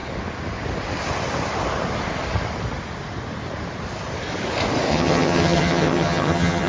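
Surf breaking and washing up a sandy beach, growing louder about two-thirds of the way through as a wave breaks close in. Wind buffets the microphone.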